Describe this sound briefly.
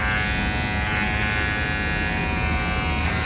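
Cordless electric hair trimmer buzzing steadily as it cleans up the hairline at the nape and around the ear.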